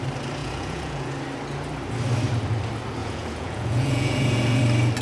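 A motor vehicle's engine running: a low steady hum that swells about two seconds in and more strongly near the end.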